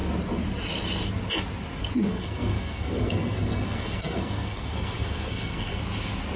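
A person slurping and eating noodles in broth, with a few sharp clinks of fork and spoon against the bowl, over a steady low hum.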